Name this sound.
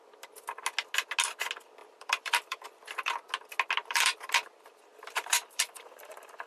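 cordless drill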